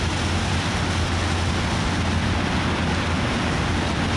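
Electric hair clippers running steadily as they shave a head down to the scalp: a constant low buzz under an even hiss.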